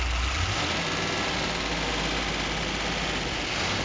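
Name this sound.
car engine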